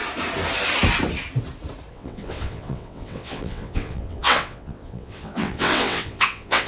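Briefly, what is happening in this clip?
Household goods being wrapped in packing paper and cardboard.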